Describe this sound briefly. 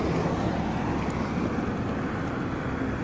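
Steady roadside noise.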